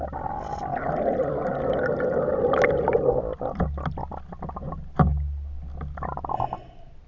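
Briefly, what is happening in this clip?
Muffled water noise heard through an underwater camera's housing as it is moved about on a pole.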